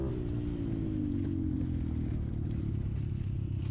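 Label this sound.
dirt bike engine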